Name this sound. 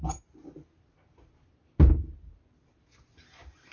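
scissors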